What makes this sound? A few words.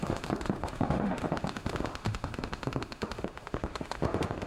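paintball marker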